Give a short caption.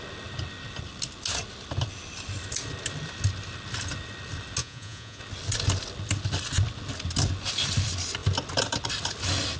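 Laptop disassembly handling sounds: scattered sharp clicks and taps of a thin pry tool against the plastic case and motherboard.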